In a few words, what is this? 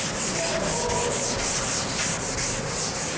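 chalkboard eraser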